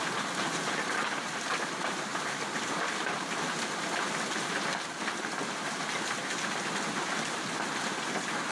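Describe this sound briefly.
Hail and rain pelting down in a loud, dense hiss of impacts.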